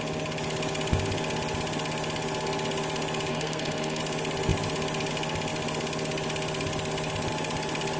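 Old film projector running: a rapid, even clatter of the film advancing through the gate over a steady motor hum.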